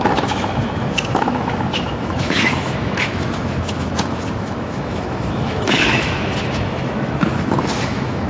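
Tennis rally on a hard court: racquets striking the ball in a string of sharp pops, about one a second, with the players' shoes scuffing and stopping on the court between shots.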